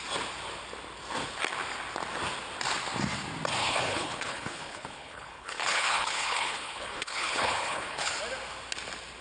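Hockey skate blades scraping and carving across rink ice, in two long stretches, with several sharp clacks of stick and puck; the loudest clack comes about six and a half seconds in.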